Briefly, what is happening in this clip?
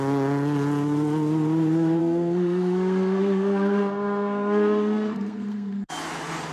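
Rally car engines at full load, their pitch falling and rising again and again as the cars brake, change gear and accelerate.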